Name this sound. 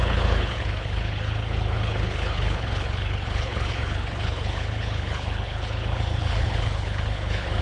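heavy machinery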